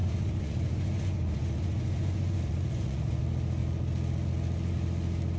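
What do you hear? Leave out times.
Peterbilt 579 semi-truck's diesel engine droning steadily under way, over a steady hiss.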